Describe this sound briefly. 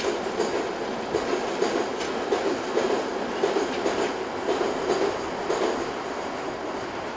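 Class 37 diesel locomotive running over pointwork, a steady engine and wheel rumble with a dense run of wheel clicks over the rail joints and points.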